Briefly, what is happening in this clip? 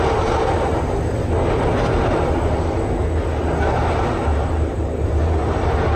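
Schindler 5500 elevator car travelling down.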